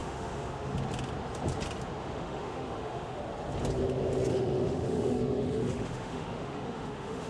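Car driving, with steady engine and road rumble heard from inside the cabin. A steady low tone comes in about three and a half seconds in and holds for about two seconds.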